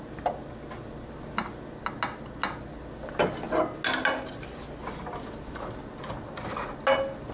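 Chopped red onion frying in oil in a non-stick frying pan with a faint steady sizzle. About a dozen short clicks and knocks of a wooden spatula and the pan being handled, most in the first half and one more about six and a half seconds in.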